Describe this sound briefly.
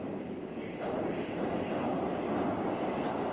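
Victoria line 2009 Stock tube train approaching through the tunnel and running into the platform.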